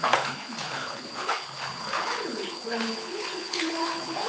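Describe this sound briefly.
Plastic toys knocking and clattering as a child rummages through a pile of them.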